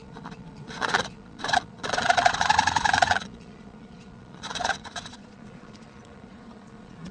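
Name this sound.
hand saw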